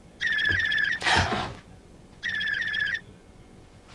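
Telephone ringing: two short trilling rings of an electric bell, about two seconds apart. A brief burst of noise follows the first ring.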